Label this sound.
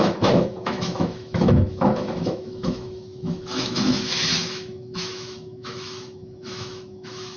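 handling noises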